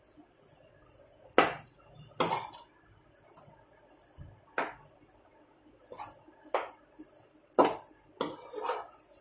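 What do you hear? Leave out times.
Metal slotted spatula scraping and knocking against a stainless-steel kadhai while stirring a crumbly grated-coconut mixture.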